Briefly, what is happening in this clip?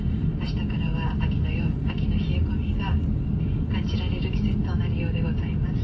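Jet airliner cabin noise while taxiing after landing: a steady low rumble of the engines and cabin air.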